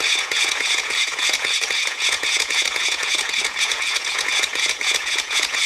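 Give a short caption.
A hand-pumped, 3D-printed spinning-top mechanism spins an electric drill motor as a generator through plastic gears and a flywheel.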